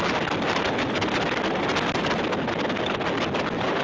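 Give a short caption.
Loud wind buffeting the microphone of a camera held out the window of a moving car, with a steady low rumble underneath.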